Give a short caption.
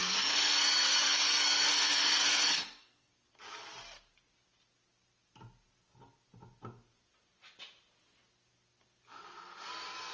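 18-volt cordless drill on its low-speed setting, driving an 11/64-inch cobalt bit into the steel of a rifle barrel through a dimpling jig to cut gas-block set-screw dimples.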